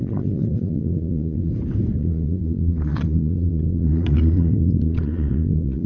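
Wind on the microphone: a steady low rumble, with a few faint clicks and scuffs now and then.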